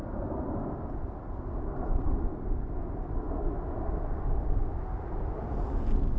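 Jet engines of an Airbus A350-900 airliner: a loud, deep rumbling roar that swells and fades.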